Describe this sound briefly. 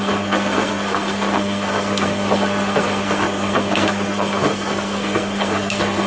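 Aldi front-load washing machine running with water moving through it and a steady mechanical hum.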